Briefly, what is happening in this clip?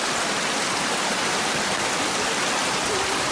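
Muddy floodwater from heavy rain rushing down a narrow lane as a torrent, a steady, unbroken rush of water.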